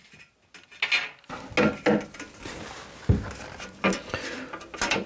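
An aluminium shower-enclosure wall channel knocking and clinking against ceramic wall tiles as it is handled and held up to the wall. It gives a handful of separate sharp knocks, starting about half a second in.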